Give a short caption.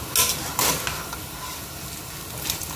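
A wire skimmer knocking and clinking against a large metal cooking pot while vegetables are lifted out of boiling broth.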